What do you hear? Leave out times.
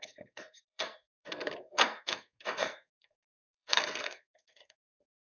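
A Herzberg double-barrel bassoon reed profiler cutting cane: its blade scrapes the cane in rapid clicking strokes as the carriage is worked back and forth.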